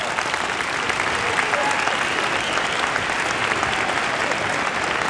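A large seated audience applauding, with steady, dense clapping from many hands.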